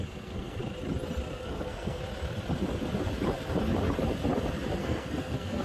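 A car's engine and road noise heard from inside the cabin, a steady hum.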